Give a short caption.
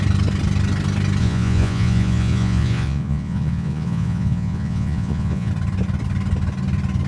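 A wooden motorboat's engine running steadily while under way.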